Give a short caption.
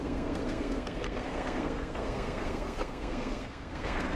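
Wind rushing over the camera microphone while a Specialized Turbo Levo e-mountain bike rides fast down a dirt jump line, with tyres rolling on the trail and frequent knocks and rattles from the bike.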